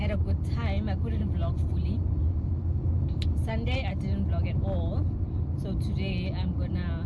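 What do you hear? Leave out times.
Steady low rumble of a car being driven, heard from inside the cabin, under a woman's talking.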